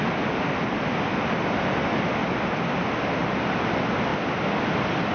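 Steady roar of Lava Falls, a big whitewater rapid on the Colorado River running high at about 16,600 cfs.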